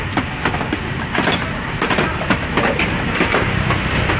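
Irregular light clicks and knocks of Honda PCX plastic body panels and fittings being handled and pressed into place during reassembly, over a low steady hum.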